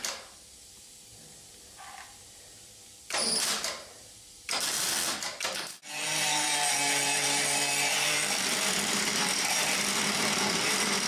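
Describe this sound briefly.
Semi-automatic (MIG) welder tack- and stitch-welding a patch onto a car's sill, in a string of short crackling bursts with pauses between them.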